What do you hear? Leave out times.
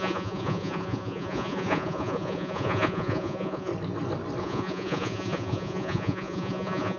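Large metal meat grinder running steadily, grinding soft cookies: a continuous mechanical hum with a light crackle as the crumbs are pressed out through the grinding plate.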